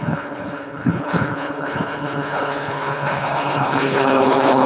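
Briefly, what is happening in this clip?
Engine and propeller drone of a giant radio-controlled model airplane flying circuits.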